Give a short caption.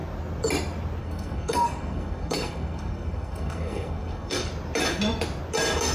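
Spoons and forks clinking against ceramic plates and a soup bowl during a meal.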